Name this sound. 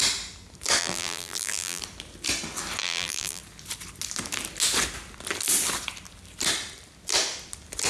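slime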